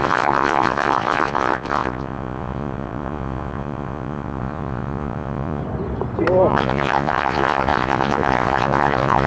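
Indistinct voices talking in two stretches, one at the start and one from about six seconds in, with a quieter gap between.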